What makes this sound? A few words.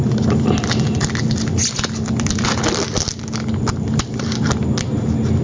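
foil wrapper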